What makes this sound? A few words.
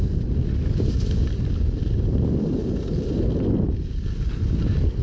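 wind noise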